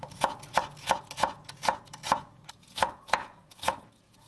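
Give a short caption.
Kitchen knife chopping an onion on a wooden cutting board.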